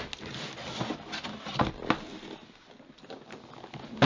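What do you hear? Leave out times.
Cardboard boxes being handled: the printed outer box of a Lego set slid up and lifted off a white inner cardboard box.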